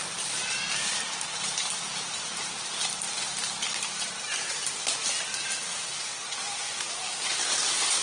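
Dry leaf litter crackling and rustling in irregular clicks and snaps as macaques shift and handle leaves. A faint low hum runs through the first half, and a few faint high squeaks come about half a second in.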